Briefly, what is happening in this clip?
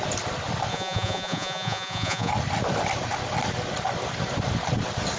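Close-miked eating sounds: chewing and wet lip-smacking with frequent small mouth clicks as fried tilapia and rice are eaten by hand, over a faint low hum.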